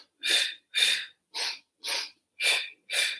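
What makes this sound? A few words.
breathing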